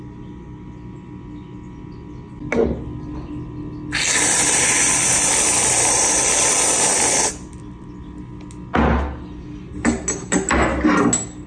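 Aerosol can of whipped cream spraying: a steady hiss lasting about three seconds that cuts off suddenly. A click comes shortly before it, and a handful of sharp knocks come after it, the loudest sounds in the stretch.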